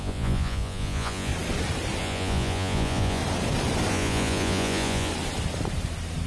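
Small waves washing up onto a sandy beach, one wash swelling and fading about three and a half to four and a half seconds in, with wind buffeting the microphone throughout.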